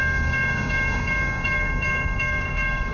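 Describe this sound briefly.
Railroad crossing warning bell ringing in rapid, evenly paced dings while the crossing gates lower.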